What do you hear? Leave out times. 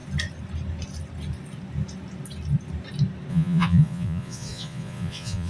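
Hands rubbing spice mix into the skin of a raw whole chicken and turning it over on a wooden cutting board: faint wet rubbing and handling noises over a low hum.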